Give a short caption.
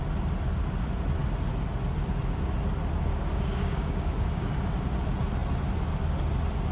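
Steady running drone of a 1958 Chevrolet Biscayne's 283 V8 and its tyres on the road at cruising speed, heard inside the cabin, deep and even throughout.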